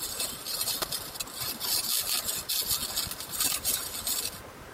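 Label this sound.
welding arc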